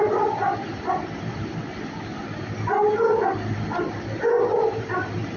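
Shelter dogs barking in several short bouts, over a steady low hum.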